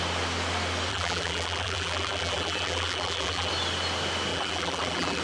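Mountain river rushing over rocks, a steady even hiss of flowing water, with a steady low hum underneath.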